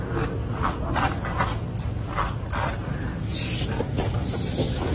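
Footsteps and clothing rustle of a person walking, two to three soft steps a second, over a steady low background din.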